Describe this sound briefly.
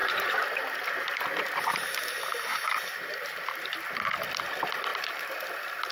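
Scuba diver breathing underwater.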